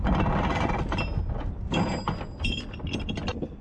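Anchor chain clattering and clinking through the gypsy of a hand-cranked bronze anchor windlass, a rapid run of metallic clinks, some ringing briefly.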